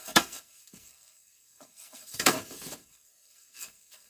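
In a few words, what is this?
wood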